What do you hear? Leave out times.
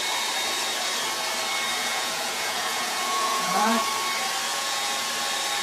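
Hand-held hair dryer blowing steadily, a motor whine over rushing air, drying a wet acrylic glaze over a charcoal drawing.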